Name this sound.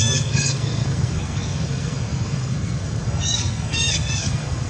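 animal call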